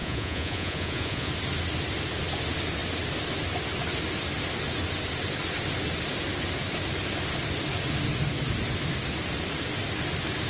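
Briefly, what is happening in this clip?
Steady rain falling.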